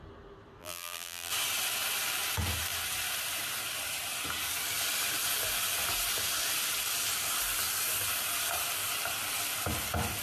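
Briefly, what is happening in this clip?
Soaked rice sizzling in hot oil in a nonstick saucepan, stirred with a wooden spatula that taps and scrapes the pan. The sizzle cuts out suddenly.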